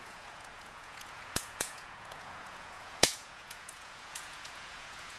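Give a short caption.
Dead conifer twigs snapped off a tree trunk by hand.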